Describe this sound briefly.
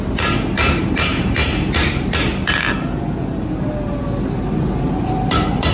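Blacksmith's hand hammer striking red-hot steel bar stock on an anvil, in clusters of several quick blows with short pauses between.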